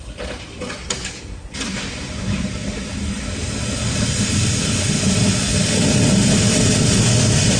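Golf cart driving closer while its plywood plow blade shoves a pile of leaves and branches across asphalt: a low running rumble under a rustling, scraping hiss that grows steadily louder. A few light clicks come before it builds.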